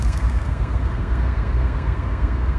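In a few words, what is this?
fish splashing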